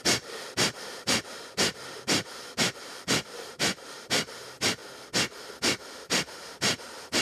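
A man's forceful rhythmic breathing for 'puffing the lungs': short sharp puffs of breath, evenly spaced at about two a second.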